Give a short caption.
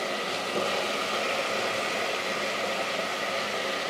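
Goat meat and potato pieces frying in a metal pot: a steady sizzling hiss, with a few faint knocks.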